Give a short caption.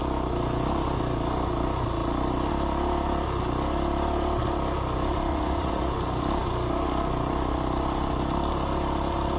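Dirt bike engine running at a steady, even speed, without marked revving.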